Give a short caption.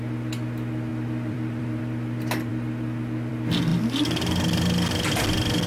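A steady whirring hum with a low tone and two higher tones above it, from the intro's soundtrack.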